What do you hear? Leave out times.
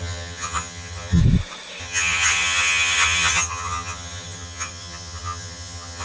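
Blue butane canister being fitted into a portable camping gas stove: a dull bump.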